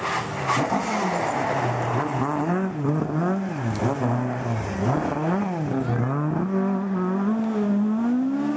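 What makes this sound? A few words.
car engine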